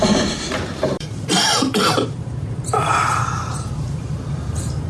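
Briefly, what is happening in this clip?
A man coughing and breathing heavily.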